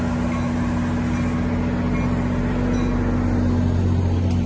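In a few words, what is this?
diesel locomotive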